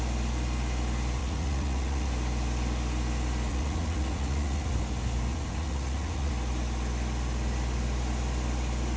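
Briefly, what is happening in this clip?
Kubota BX-series compact tractor-loader-backhoe's three-cylinder diesel engine running steadily.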